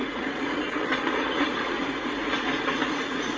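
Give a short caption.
Freight cars rolling past at speed: a steady rumble of steel wheels on rail with occasional sharp clacks.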